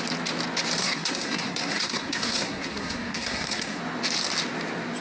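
Plastic body-filler spreader scraping across a mixing board in quick repeated strokes, about three a second, folding glazing putty into its hardener until it is all one colour. The strokes die away near the end.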